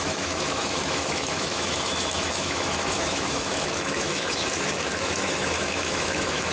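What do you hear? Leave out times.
Poa fish curry simmering in a pot: a steady bubbling of the gravy, with many small pops.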